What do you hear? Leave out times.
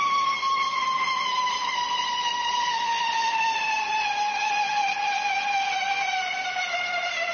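Rebar threading machine cutting thread onto a TMT bar with its chaser die head.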